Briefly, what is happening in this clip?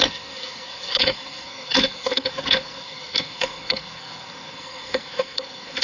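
Irregular sharp taps and knocks on a wooden nest box as a red-bellied woodpecker works its head and bill in at the entrance hole.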